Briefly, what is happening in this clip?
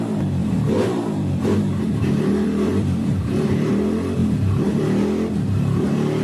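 Single-cylinder Honda 160 motorcycle engine, bored to 186 cc and fitted with a CB300 throttle body, at full throttle on a chassis dynamometer in fifth gear, pulled from low revs.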